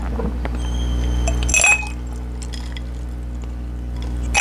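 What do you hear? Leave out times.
Ice cubes dropped one by one into a drinking glass, a series of sharp separate clinks.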